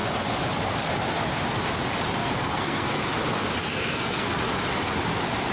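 Steady rushing of a waterfall's falling water.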